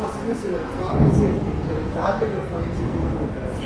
Library, Nova Gorica, Slovenia - People gathering infront the the Library
People gathering in front the covered entrance of the Library at the beginning of the rain.